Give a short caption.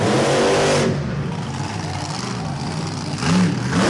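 Monster truck engine running and revving hard.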